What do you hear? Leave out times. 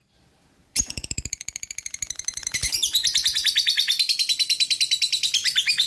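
Lovebird ngekek.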